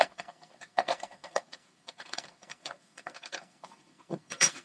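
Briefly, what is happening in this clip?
Hand assembly of 3D-printed PLA plastic parts with metal screws: irregular clicks, taps and short scraping sounds as the plastic pieces, knurled thumbscrews and bolts are handled and fitted together.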